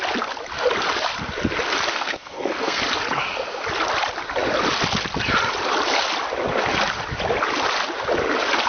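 Legs wading through shallow lake water, a swishing splash with each stride, about one stride every second or less.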